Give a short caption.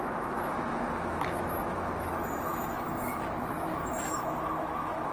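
Emergency vehicle siren wailing in a fast up-and-down yelp.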